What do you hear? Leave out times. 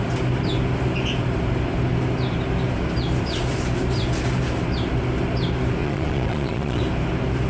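Baby chicks peeping: short, high single peeps scattered irregularly, over a steady low hum.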